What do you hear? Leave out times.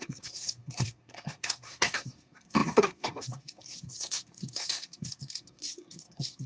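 Plastic card-pack wrappers and sleeves crinkling and rustling as trading cards are handled, in quick irregular crackles throughout.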